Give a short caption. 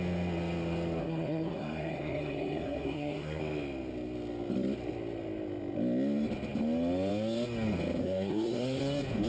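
Kawasaki KDX220 two-stroke single-cylinder dirt bike engine under way, its revs rising and falling as it runs through the gears.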